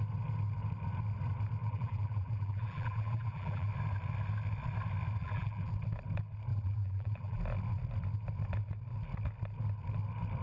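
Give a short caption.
Steady rush of riding wind on a bike-mounted camera's microphone, mixed with the low rumble of road-bike tyres on pavement, at about 15 to 20 mph.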